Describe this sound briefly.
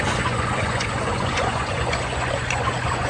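Shallow rocky stream flowing steadily over stones, with a few scattered sharp clicks.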